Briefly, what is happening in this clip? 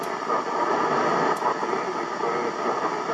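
Steady hiss of FM receiver noise from a Yaesu FT-847 transceiver tuned to the SO-50 satellite downlink near 436.8 MHz, the weak satellite signal low in the noise.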